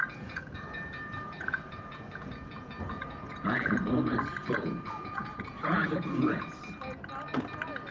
Møhlenpris, Bergen, Norwegen - Bergen, science center Vilvite, food roboter
Inside the Bergen science center Vilvite. The sound of a food roboter, that can be feed with artificial food signs and reads out the calories or tells when he is fully feeded or overfeeded... In the background voices of the international visitors.
international sound scapes - topographic field recordings and social ambiences